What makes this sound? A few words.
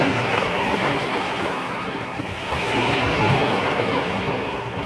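water lapping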